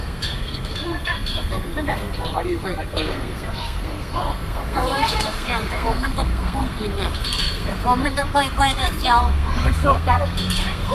空軍十九村, Hsinchu City - in the park
in the park, Childrens play area, Several elderly people are chatting, Binaural recordings, Sony PCM D100+ Soundman OKM II
19 September 2017, 17:53